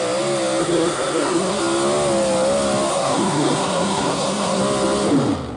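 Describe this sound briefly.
Supercharged engine of a modified 4x4 pulling truck at full throttle under the load of a weight-transfer sled: the note climbs steadily.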